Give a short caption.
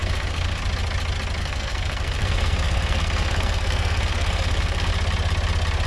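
Ford 555 backhoe loader's diesel engine running under hydraulic load while lifting a steel dump bed.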